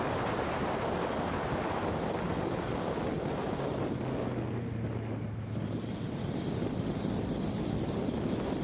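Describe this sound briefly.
Heavy wind noise on the microphone: a steady rushing hiss that masks nearly everything.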